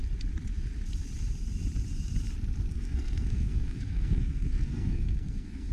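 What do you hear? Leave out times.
Wind rumbling on an action camera's microphone during a mountain bike ride.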